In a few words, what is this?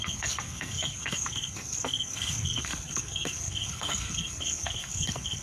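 wooden dummy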